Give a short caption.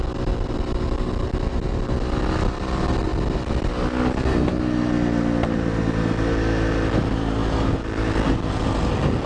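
Beta 500 RS single-cylinder four-stroke engine through an FMF PowerCore 4 exhaust, ridden under throttle.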